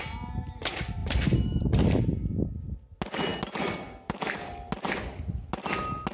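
A fast string of 9 mm Glock 19 pistol shots, about ten in all at uneven spacing. Most shots are followed by the clang of a steel target plate ringing on after the hit.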